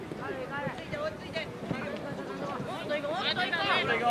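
High-pitched shouts and calls of young players across a football pitch, with a louder call near the end.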